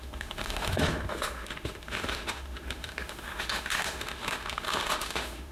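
Parchment paper crinkling and rustling in irregular bursts as a rolled sheet of tart dough on it is handled and turned over onto a tart pan, with a thump about a second in.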